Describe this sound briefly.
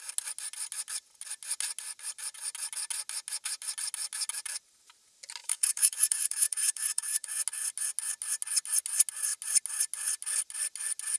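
Hand file rasping on the steel pick spike of a fireman's axe head held in a vise, in runs of quick back-and-forth strokes broken by a few short pauses.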